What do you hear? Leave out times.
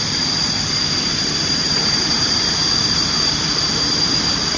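Steady outdoor background: an even hiss with one constant high-pitched whine running through it and a low rumble beneath.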